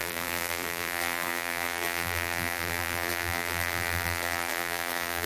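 Heavy rain pouring down steadily, a dense even hiss that grows a little louder about half a second in.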